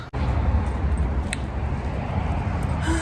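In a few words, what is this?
road traffic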